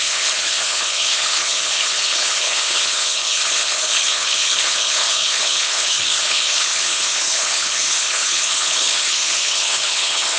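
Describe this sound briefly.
Small grinder running steadily against cured fiberglass and epoxy on a boat transom, knocking down the big lumps of the seam repair.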